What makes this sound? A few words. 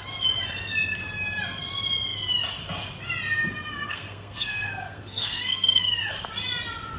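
cat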